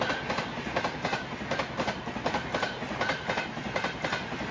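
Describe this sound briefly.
WAP-7 electric locomotive passing at speed.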